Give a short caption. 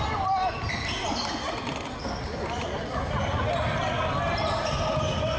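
Basketball game sound in an echoing gym: a crowd of voices calling out continuously, with a basketball bouncing on the hardwood floor.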